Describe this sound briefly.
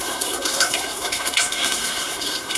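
Steady hiss of background noise with a few sharp clinks of a metal serving spoon against a steel pot and plates.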